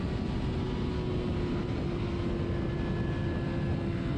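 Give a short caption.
Honda CBR600RR's inline-four engine running hard at highway speed under heavy wind rush.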